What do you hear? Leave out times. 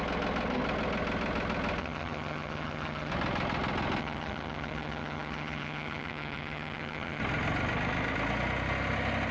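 Ford 515 industrial tractor's engine running as the tractor is driven.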